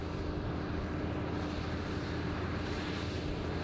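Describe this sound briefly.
Fendt Vario 724 tractor engine running steadily under load as it pulls a front-mounted rotary power harrow and potato planter through soil, with a steady hum over the rumble.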